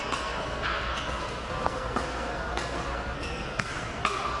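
Pickleball paddles striking the plastic ball in a quick exchange of sharp pops, about one every half second, each with a short ring, echoing in a large indoor hall over its steady hum.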